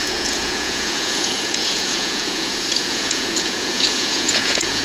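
Steady background rumble of road traffic, with a few light, sharp clicks; the sharpest comes near the end.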